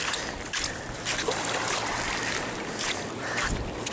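Shoreline ambience: calm sea water lapping on a pebble-and-sand beach, with light wind on the microphone that swells into a low rumble near the end, and a few faint clicks.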